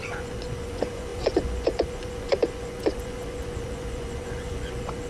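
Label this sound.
clicks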